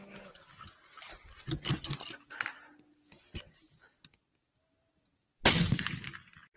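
A single rifle shot about five and a half seconds in, sudden and very loud, dying away over about half a second.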